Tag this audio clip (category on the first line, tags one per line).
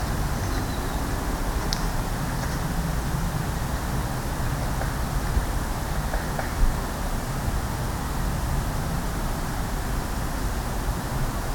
Soundscapes > Nature
nature
alice-holt-forest
Dendrophone
artistic-intervention
phenological-recording
soundscape
natural-soundscape
raspberry-pi
sound-installation
weather-data
field-recording
data-to-sound
modified-soundscape